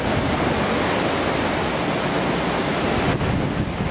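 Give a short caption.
Hurricane wind and heavy rain: a steady, loud rush of noise, with wind striking the microphone.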